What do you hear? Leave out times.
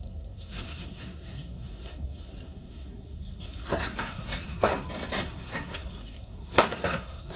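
Plastic wrapping crinkling, with light metal clinks, as plastic-wrapped metal flue pipe sections are pulled out of a wood stove's oven compartment and set down.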